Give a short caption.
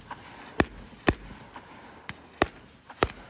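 49-shot consumer firework cake firing in steady succession.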